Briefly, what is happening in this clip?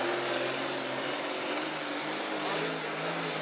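Diesel engine of a 15,000 lb farm stock pulling tractor running at full throttle under load as it pulls the sled.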